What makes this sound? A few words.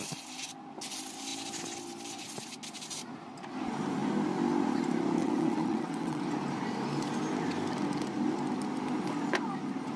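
hum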